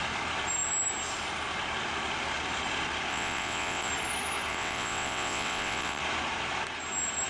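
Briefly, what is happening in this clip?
Aerial ladder fire truck's diesel engine running steadily at low speed as the truck slowly backs into its station bay.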